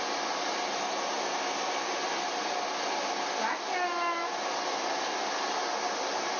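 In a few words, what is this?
hair dryer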